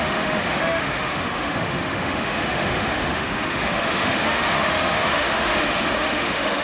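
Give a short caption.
Jet engines of a KLM Boeing 787 airliner landing and rolling out along the runway.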